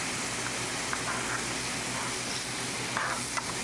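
Mushrooms in stock sizzling steadily in a hot skillet as brown stock (demi-glace) is poured in and stirred with metal tongs, with a few light clicks of the tongs against the pan.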